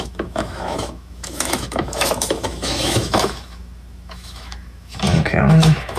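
Sliding paper trimmer cutting a laminated vellum sheet: light plastic clicks as the sheet and cutting head are set, then a scratchy, clicking rasp of about two seconds as the blade is run along the rail.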